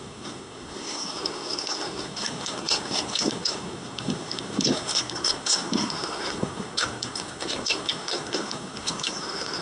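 Tibetan mastiff puppies suckling at their mother's teats: irregular wet smacking clicks, several a second, starting about one and a half seconds in.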